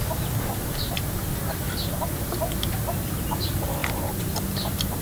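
Chickens clucking, with many short, low calls scattered irregularly and one louder cluck near the start, over a steady low rumble.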